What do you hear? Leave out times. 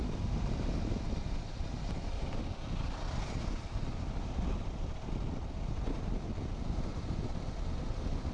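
Wind rushing over the microphone of a motorcycle riding at speed, with the KTM 390 Adventure X's single-cylinder engine running underneath. The noise is steady throughout, with a couple of brief swells.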